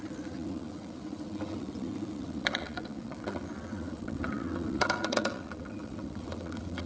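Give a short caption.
Scattered clicks and knocks from a small screwdriver and a plastic charge-controller case being handled while wires are fastened into its screw terminals.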